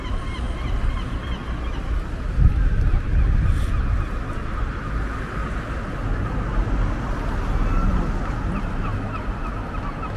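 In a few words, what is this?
bird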